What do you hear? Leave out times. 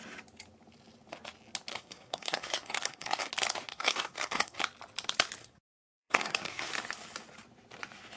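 Shiny plastic wrapper of a Coris Hora Dekita choco-banana candy kit crinkling in the hands and being torn open, in irregular bursts of crackle with short pauses between them.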